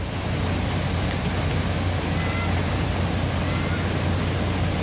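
Steady rain falling on a tarp flysheet overhead, an even hiss with a constant low rumble beneath. A few short, faint high chirps sound over it.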